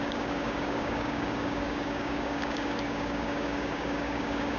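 Lockheed P-3 Orion's four turboprop engines droning steadily with a held, even pitch as the aircraft flies low on approach with its landing gear down.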